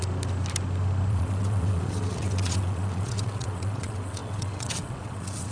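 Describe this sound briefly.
Pages of a Bible being leafed through: scattered short, crisp paper rustles. Under them runs a steady low motor hum.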